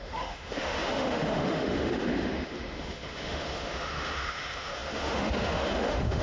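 Sea waves washing on a shingle beach, swelling twice, with wind rumbling on the microphone louder near the end.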